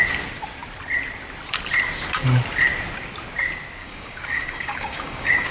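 Steady high-pitched insect drone, with a short chirp repeating about once a second and two sharp clicks about two seconds in.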